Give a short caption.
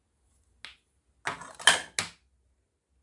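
Plastic toy pieces clicking and tapping.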